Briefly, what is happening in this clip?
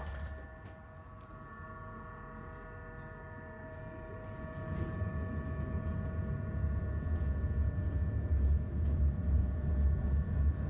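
Interior running sound of an ASEA M31 thyristor-controlled tram: low wheel-and-motor rumble under a steady whine of several tones, with a few short hisses.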